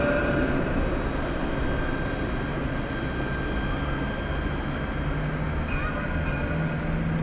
Urban train passing and sound signals, traffic, people. Recorded with a AT BP4025 into a SD mixpre6.